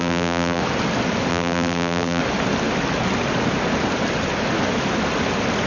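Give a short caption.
Steady rush of river water spilling over a low concrete weir.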